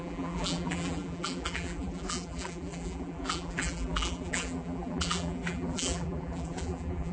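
Steel wire mesh being cut with hand snips: a run of about fifteen sharp, irregular metallic clicks over some six seconds.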